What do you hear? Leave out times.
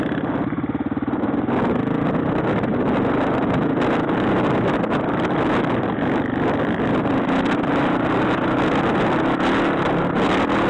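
Motorcycle engine running hard, close up, its pitch rising and falling with the throttle, with frequent short knocks over it.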